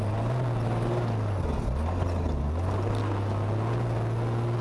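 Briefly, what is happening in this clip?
Turbocharged Nissan GQ Patrol's TB42 petrol straight-six driving hard on a rough dirt track, its engine note rising and falling again and again as the revs change, with steadier stretches in between.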